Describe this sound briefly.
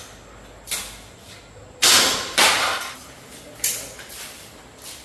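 A series of sharp knocks or blows at uneven intervals, about seven in all.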